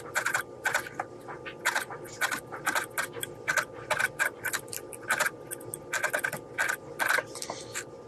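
A felting needle in a wooden handle repeatedly stabbing core wool wound onto a wire armature, an uneven run of sharp clicks, two to four a second, that stops shortly before the end.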